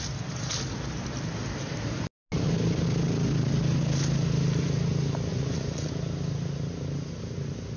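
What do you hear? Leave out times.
Dry leaves rustling and crackling as a baby macaque moves over leaf litter, over a steady low engine hum.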